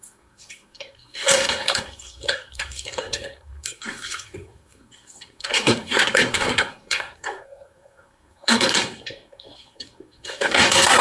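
Intermittent kitchen handling noises: short knocks and clatters of things being moved, with a longer, louder rush of noise about ten and a half seconds in.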